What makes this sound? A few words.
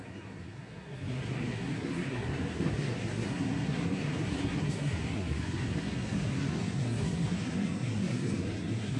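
freight train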